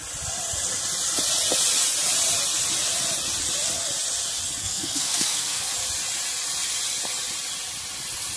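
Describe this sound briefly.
Food sizzling in hot oil in a steel wok over a wood fire.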